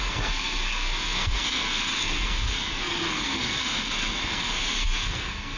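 Rushing, churning white water around a circular raft boat on a river rapids ride, with a couple of short low thumps about a second and a half and four and a half seconds in.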